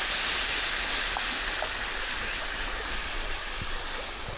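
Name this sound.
sizzling pan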